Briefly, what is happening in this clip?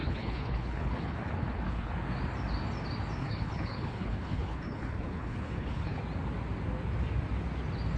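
Outdoor park ambience: a steady low rumble.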